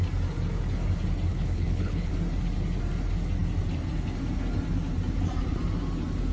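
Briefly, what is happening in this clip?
Twin MerCruiser 350 MAG V8 stern-drive engines idling in gear at dead-slow speed, a steady low rumble.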